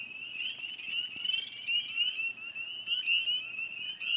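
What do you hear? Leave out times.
A dense chorus of frogs calling.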